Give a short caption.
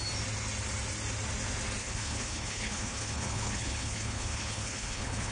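A machine running steadily.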